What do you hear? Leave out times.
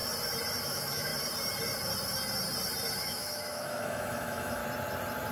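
Crankshaft grinder running, its abrasive wheel grinding the journals of a crankshaft that turns in the chuck. It makes a steady, high, wavering whine over machine noise, and the sound changes abruptly a few times.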